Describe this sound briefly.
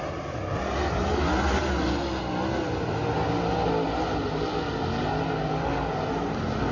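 Several dirt track race cars racing around the oval, their engines running hard, with the pitch of the engines sliding up and down as the cars pass.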